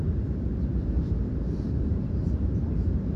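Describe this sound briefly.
Steady low rumble of a moving train, heard from inside the passenger carriage.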